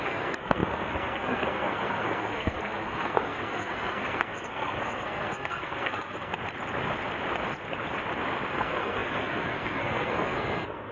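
Sea surf washing against shore rocks, with wind on the microphone and a few faint clicks. About a second before the end it drops to a quieter, steadier wash.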